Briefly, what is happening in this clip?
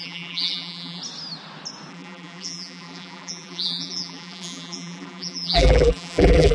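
Komodo dragon sounds over small birds chirping.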